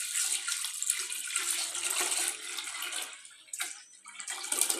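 Buttermilk (lassi) pouring in a thick stream from a jug into a large metal pot of cooked masala, splashing steadily. The sound dips for a moment a little past halfway, then the pour comes back up near the end.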